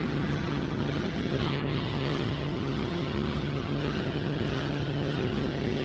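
Corn flakes production line machinery running: a steady, loud mechanical drone with a low hum and an even rushing noise over it, with no distinct knocks or changes.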